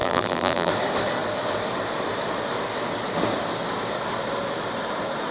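Diesel locomotive hauling a freight train past: a steady rumble and rush of engine and wheels on rail, with a few short high-pitched squeals.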